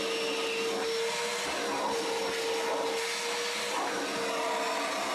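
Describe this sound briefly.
Vacuum cleaner cleaning a car's interior. A few clicks and knocks come first.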